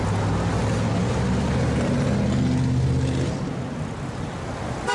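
Motor vehicle engine running close by in street traffic: a low steady drone that drops away about three and a half seconds in. A brief sharp sound near the end.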